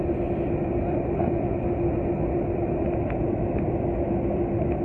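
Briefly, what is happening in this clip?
Cabin noise of a Boeing 747-400 taxiing: the engines' steady hum with one held tone.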